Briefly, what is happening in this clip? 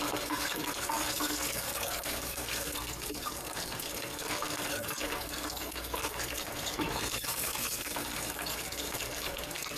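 Chicken wings deep-frying in a pot of hot oil: a steady hiss throughout, with a few sharp clicks of the metal fork against the pot as pieces are lifted out.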